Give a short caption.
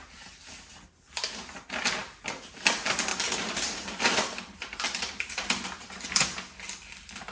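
Gift-wrapping paper being handled, crinkling and rustling with quick crisp clicks and taps.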